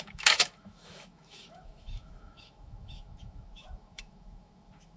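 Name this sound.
animal call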